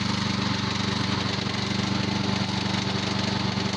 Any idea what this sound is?
Sound effects > Other mechanisms, engines, machines
oilburner dies lq
Audio exported from a video i took of the Quantum 65 mower running and in the end, finally giving out. The silent pauses are me removing my voice from the audio file (to protect my identity, and stuff). Recorded with my phone, but NOT through Dolby On therefore the lower quality.
fourstroke, engine, motor, rodknock, four-stroke, mower, engine-failure